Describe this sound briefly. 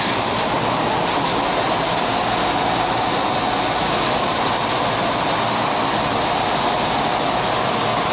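Industrial machinery running with a steady, even rumble and hiss, a faint hum tone riding on top and a few brief clicks.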